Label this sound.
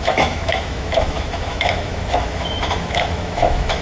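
hydraulic press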